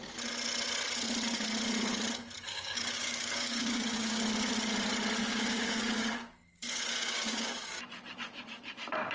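A turning tool cutting into a spinning Austrian pine blank on a wood lathe, carving a recess for the chuck jaws: a steady dense scraping over a low tone. The cut stops briefly twice as the tool comes off the wood, and near the end it drops to a quieter, choppier scraping.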